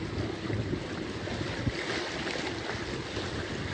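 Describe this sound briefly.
Small sea waves breaking and washing over rocks along a rocky shore, a steady rushing surf, with wind buffeting the microphone.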